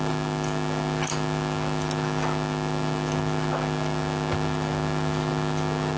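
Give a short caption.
Steady electrical mains hum with a stack of even overtones, with a few faint ticks and taps as copper winding wire is worked around a motor stator's teeth.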